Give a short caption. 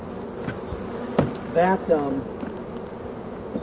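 Honeybees buzzing in a steady hum around an opened hive, with a few light knocks.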